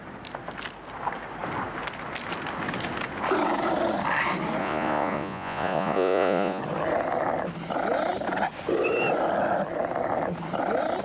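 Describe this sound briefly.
Coyotes snarling and growling as they fight over a carcass.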